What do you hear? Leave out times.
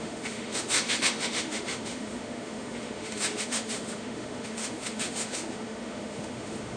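A kitchen knife cutting through a handful of leafy salad greens held in the hand, in short runs of quick, crisp strokes with the leaves rustling.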